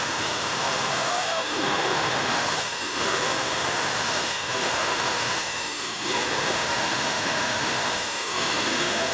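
Tatra 815 6x6 trial truck's diesel engine running, with its pitch rising and falling in the last few seconds.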